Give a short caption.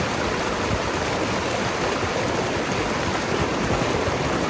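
Pond water rushing through a breach in a beaver dam, a steady foaming cascade over sticks and mud as the flooded beaver pond drains.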